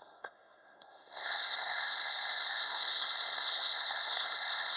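Small DC can motor powered by a 9-volt battery, spinning a stick arm on its shaft. A steady high whir starts about one and a half seconds in and holds level.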